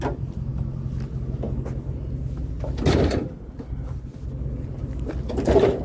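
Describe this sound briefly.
Vehicle engine running steadily with a low hum.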